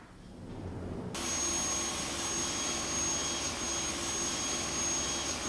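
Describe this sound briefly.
Sliding table panel saw running with its dust extraction, a steady whine over hiss, as a slatted oak tambour panel is fed through.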